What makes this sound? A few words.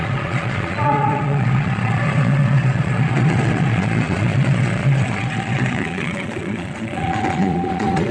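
train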